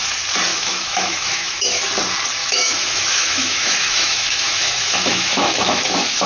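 Metal spatula stirring and scraping fried hilsa fish heads through taro leaves in a hot metal kadai: irregular clacks and scrapes against the pan over a steady frying sizzle, busier near the end, then a sudden cut-off.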